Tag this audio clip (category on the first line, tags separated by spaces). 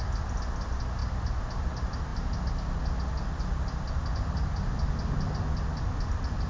Soundscapes > Nature
meadow natural-soundscape nature raspberry-pi soundscape